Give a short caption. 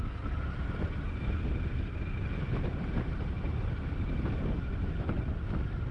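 Motorcycle being ridden at a steady pace: continuous engine and road noise, dominated by a heavy low rumble.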